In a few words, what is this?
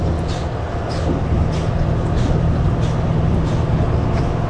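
boat engine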